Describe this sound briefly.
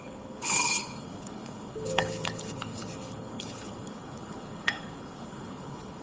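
A pastry brush clinking and scraping against the side of a bowl as it stirs a glaze. There are a few sharp clinks.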